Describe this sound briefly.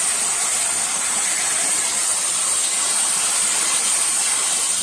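CNC plasma torch cutting steel plate: the plasma arc makes a steady loud hiss.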